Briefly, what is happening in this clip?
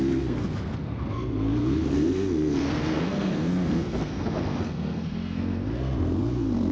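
Motocross dirt bike engine at race pace, heard from the rider's helmet, its pitch rising and falling over and over as it revs through the gears around the track.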